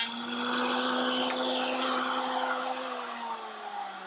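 Router table with a sash-making bit cutting a profile along the edge of a pine rail: a steady motor whine over the noise of the cut. Near the end the whine starts falling in pitch as the router is switched off and spins down.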